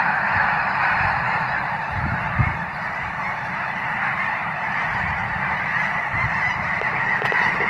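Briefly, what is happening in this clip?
A huge flock of snow geese calling all at once, a dense, unbroken din of overlapping honks.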